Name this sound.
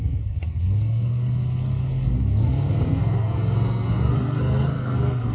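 car engine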